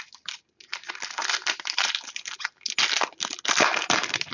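Foil wrapper of a football trading-card pack crinkling and tearing as it is ripped open by hand. The rustling is loudest about three to four seconds in.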